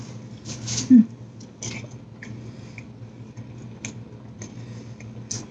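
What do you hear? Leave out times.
Close-miked eating sounds: a plastic fork scraping and stabbing at chili cheese tater tots in a paper tray, with chewing and wet mouth smacks.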